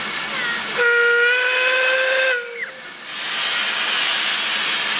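Steam tank locomotive No 3 Twizell hissing steam, sounding one whistle blast of about a second and a half that starts about a second in and rises slightly in pitch before cutting off. The steam hiss then builds again.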